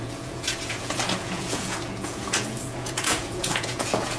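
Scattered light clicks and rustles of papers and binders being handled, the sharpest two a little past halfway, over a steady low room hum.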